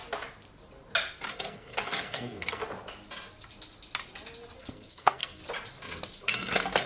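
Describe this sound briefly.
Backgammon checkers clicking against the board and each other as moves are played: scattered sharp clicks.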